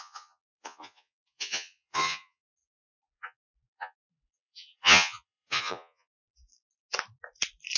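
Short, sharp plastic clicks and cracks from a small hexagonal candy box as its lid comes off and the yellow clay inside is pried out, the loudest crack about five seconds in.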